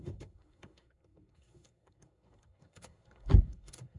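Light clicks and small rattles of a driver handling the key and controls inside a car's cabin, with one heavy thump about three and a half seconds in.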